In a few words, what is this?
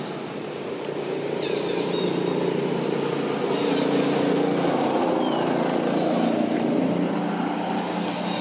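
vehicle engine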